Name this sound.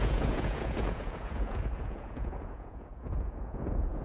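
rumble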